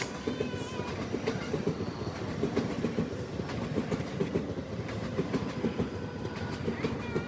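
Electric commuter train passing close below, its wheels clattering in quick irregular knocks over rail joints and switch points.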